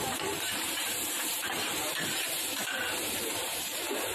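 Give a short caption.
Hawker-stall kitchen clatter: a steady hiss under frequent sharp clinks and knocks of dishes, pots and utensils.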